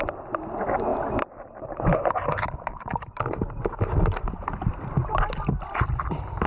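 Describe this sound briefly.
Seawater sloshing and gurgling around a camera at the sea surface and dipping underwater, heard as a muffled, dull rush with many scattered knocks and bumps.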